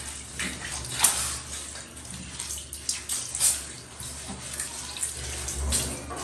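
Water dripping and splashing onto a tiled floor in short, irregular bursts as a soaked Shih Tzu's fur is squeezed and rubbed by hand after its bath. A steady low hum runs underneath.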